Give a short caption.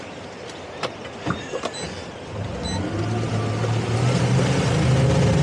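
Twin outboard motors on a towboat running hard under tow load.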